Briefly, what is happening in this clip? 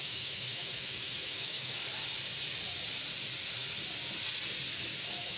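A steady high hiss.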